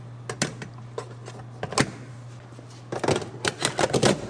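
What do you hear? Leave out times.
Tableware clattering: irregular clinks and knocks of dishes and utensils coming in small clusters, over a steady low hum.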